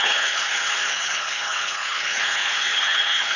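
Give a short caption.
DeWalt cordless drill with a half-inch paddle bit boring into a wooden fence post: a steady motor whine whose pitch sags briefly several times as the bit bites.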